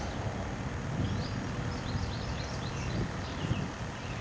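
Small birds chirping repeatedly over a low steady rumble.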